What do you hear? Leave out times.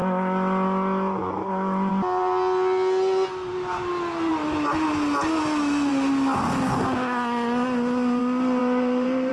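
Hill-climb race cars accelerating hard up the course one after another, engines revving high and changing up through the gears, the pitch stepping down at each shift.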